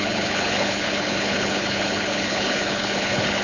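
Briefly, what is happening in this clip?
A 1956 Singer 201K sewing machine running steadily at a constant speed, an even mechanical hum with a few steady tones, its needle bar going up and down. Just cleaned, oiled and given a new belt, it is sounding a lot happier, running smoothly.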